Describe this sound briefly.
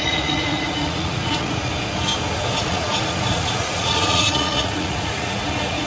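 A WS-L1516-4S CNC wood lathe's engraving spindle is routing a spiral twist into turned wooden spindles. The spindle motor runs with a steady hum, and the router bit cutting the wood gives short, high, rasping bursts now and then.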